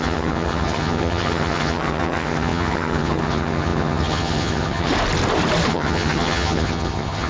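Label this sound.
waves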